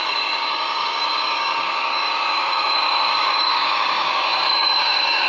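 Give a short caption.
Recorded sound of a DB class 218 diesel-hydraulic locomotive running, played by an ESU LokSound 5 sound decoder through a model locomotive's bass-enhanced speaker. It grows gradually louder as the model approaches, with a thin steady high tone over the engine sound.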